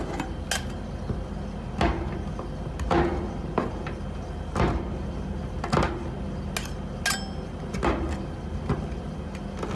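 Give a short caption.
Two metal spatulas chopping a chocolate bar with almonds on a frozen steel rolled-ice-cream pan.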